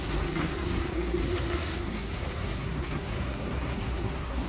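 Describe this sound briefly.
City buses driving on a wet, slushy street.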